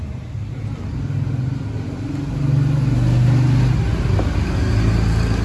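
A motor vehicle engine running nearby, as in street traffic, with a low hum that grows louder about two and a half seconds in and again near the end.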